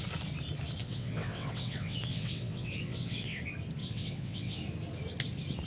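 Boiled, chopped banana flower and its cooking water tipped from a metal wok into a plastic colander, the water splashing and draining through. Birds chirp faintly in the background.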